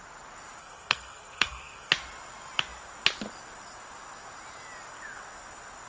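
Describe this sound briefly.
Wooden baton striking the spine of a knife to split kindling.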